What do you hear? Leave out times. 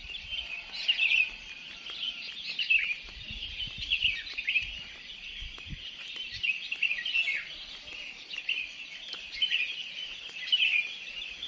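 A dawn chorus of many small songbirds, with dense, overlapping high chirps and twitters from roosting trees. Low thumps come and go underneath.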